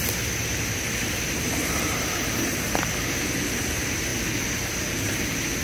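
Steady outdoor night ambience: a continuous high, even drone typical of night insects over a low rumble, with a single light click about three seconds in.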